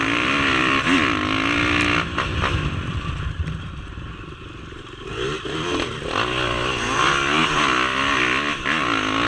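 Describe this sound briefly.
Dirt bike engine revving up and falling back again and again as the bike is ridden hard over rough ground, with a few sudden jumps in the sound where the footage is cut.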